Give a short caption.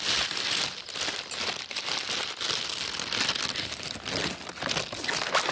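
Plastic bags crinkling and rustling as they are handled and rummaged through.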